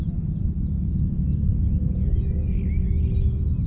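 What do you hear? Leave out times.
Small birds chirping in many short calls, over a steady low rumble.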